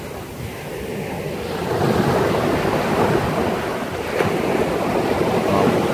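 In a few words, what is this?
ocean waves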